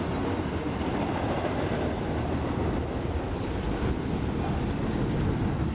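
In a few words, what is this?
freight train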